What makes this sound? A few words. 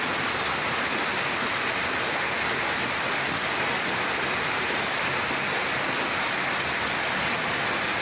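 hiss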